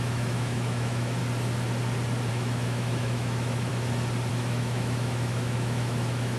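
Steady low hum over an even hiss from a running reef aquarium's pumps and circulating water.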